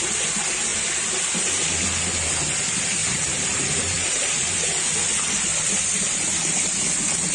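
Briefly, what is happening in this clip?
Steady gushing of water pouring from a pipe into a shallow fish tank.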